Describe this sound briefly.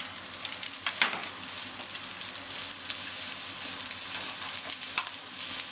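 Corn fried rice sizzling in a hot frying pan as it is stirred and turned with long cooking chopsticks, a steady hiss with a few sharp knocks.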